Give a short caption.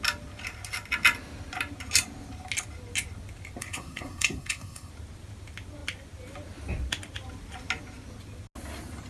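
Ratchet spanner clicking in fast runs while tightening a fastener. A few scattered clicks come first.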